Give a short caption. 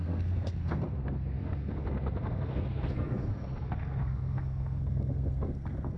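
Ford 6.7 Powerstroke diesel pickup engine running steadily at idle.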